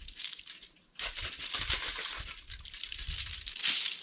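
Irregular crinkling rustle from a plastic spice packet and a sheet of aluminium foil while spice is shaken over fish, with low rumbles of wind on the microphone.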